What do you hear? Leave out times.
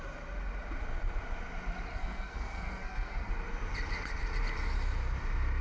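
Go-kart engine running at speed, its pitch repeatedly rising and falling as it revs up and backs off, over a heavy low rumble.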